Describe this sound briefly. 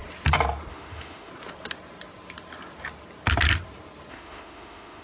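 A metal DC motor and its wire leads being handled on top of lead-acid batteries: light clicks and taps.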